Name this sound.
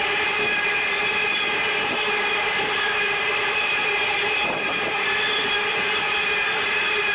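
freight train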